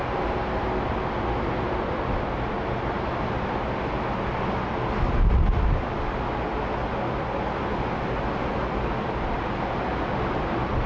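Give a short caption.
Twin-engine jet airliner climbing out after takeoff, its engine noise a steady, even rush.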